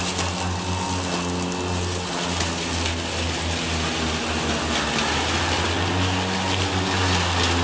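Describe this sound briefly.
Ego Z6 battery-powered zero-turn mower's electric blade motors running steadily while cutting through thick, tall wet grass and brush: a low hum under a broad whirring hiss.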